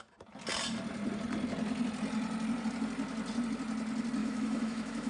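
1982 Mercury 7.5 hp two-stroke outboard motor starting: a few short clicks, then it fires up under a second in and runs steadily, with its lower unit in a test barrel of water.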